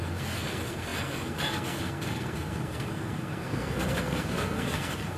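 Minibus engine running with a steady low hum as the bus drives slowly away.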